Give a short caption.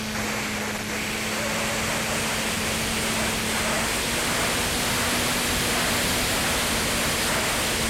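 Wind rushing over the onboard camera's microphone of a Flyzone Seawind RC seaplane in flight, with the steady hum of its electric motor and propeller underneath.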